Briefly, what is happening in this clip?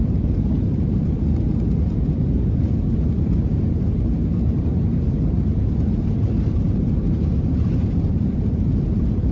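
Cabin noise in a Boeing 737-800 during the takeoff roll and liftoff: its CFM56-7B turbofans at takeoff thrust with runway rumble, a loud, steady, deep noise.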